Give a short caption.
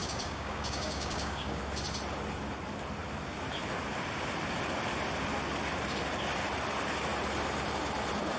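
Steady harbour-side ambience: the wash of sea water with wind on the microphone, over a faint low steady hum.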